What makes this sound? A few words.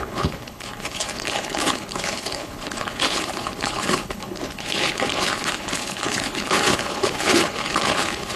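plastic bag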